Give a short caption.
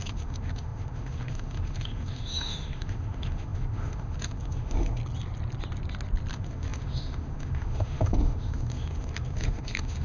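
A schnoodle dog chewing and crunching a grasshopper, with scattered small clicks and a few louder crunches.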